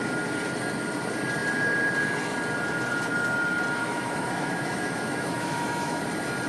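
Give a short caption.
Wood pellet production line running.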